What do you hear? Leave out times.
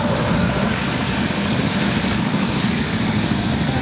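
Light turbine helicopter running on the ground with its main rotor turning: a loud, steady whine and rotor flutter.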